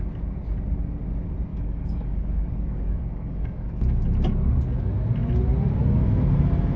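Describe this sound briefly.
Scania K410EB6 coach's rear-mounted 13-litre six-cylinder diesel engine running, heard from inside the passenger saloon.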